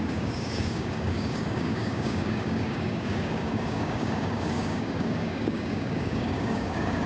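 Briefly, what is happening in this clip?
Double-stack intermodal container well cars rolling past, with a steady rumble and rattle of wheels on rail.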